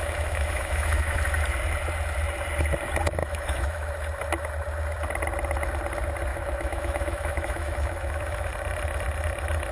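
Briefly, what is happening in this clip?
Harley-Davidson Fat Bob's V-twin engine rumbling at low town speed.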